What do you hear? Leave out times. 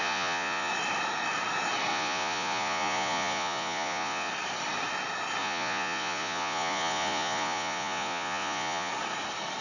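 Embossing heat gun running steadily, its fan blowing hot air in a constant rush with a faint whine, melting embossing powder on the outline of a watercolour painting.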